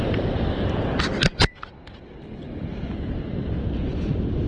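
Wind buffeting the microphone, a steady low rumble with surf behind it. Two sharp clicks come a little over a second in, after which the wind noise briefly drops away and builds back up.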